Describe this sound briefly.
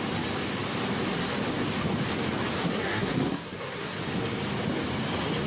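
Mumbai suburban electric local train running on the Western Railway line: the steady noise of wheels on rails, heard from the open doorway.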